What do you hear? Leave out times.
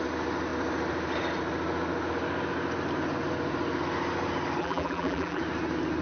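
Mercedes-Benz Actros lorry's diesel engine running while the truck drives slowly, heard from inside the cab.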